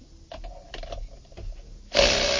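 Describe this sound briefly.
Cordless impact wrench hammering on the supercharger clutch's left-hand-threaded crank bolt of a Yamaha SVHO engine to break it loose.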